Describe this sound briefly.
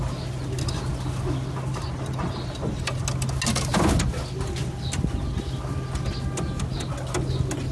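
Domestic racing pigeons cooing over a steady low hum, with a few sharp knocks.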